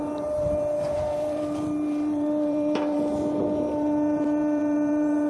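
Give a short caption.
Four-roll hydraulic plate bending machine running a programmed rolling cycle: its drive and hydraulic pump give a steady, even-pitched hum, with a few short knocks as the rolls and plate move.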